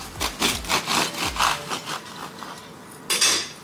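Serrated bread knife sawing through a crusty bread roll in quick back-and-forth strokes, then a short, louder crunch of crust near the end as the roll is broken open.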